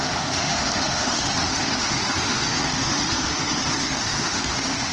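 Curry simmering in a karahi over the fire, a steady low hiss.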